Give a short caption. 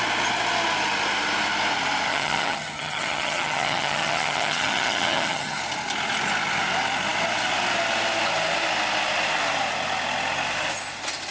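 Kubota tractor's diesel engine working steadily under load as the tractor pushes soil with its front dozer blade. The engine runs continuously, with a few brief dips in level.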